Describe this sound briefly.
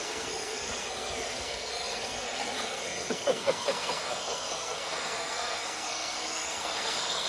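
Milwaukee M18 cordless leaf blower running steadily, its air blast rushing against the coil and cabinet as it blows dirt and debris out of an outdoor AC condensing unit.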